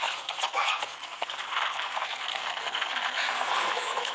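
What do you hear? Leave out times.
Several horses galloping on dry ground: a dense, continuous drumming of hoofbeats.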